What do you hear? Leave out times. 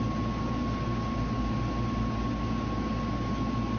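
Steady background hum and hiss with a constant thin high tone, unchanging throughout: workshop room tone.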